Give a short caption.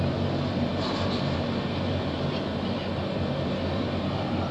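Road traffic crossing a steel truss bridge, heard as a steady low rumble and hum of engines and tyres.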